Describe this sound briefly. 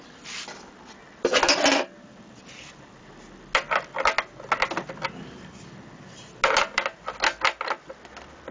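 Antique gramophone's chrome tone arm handled and moved, giving irregular bursts of metallic clicks and clatter.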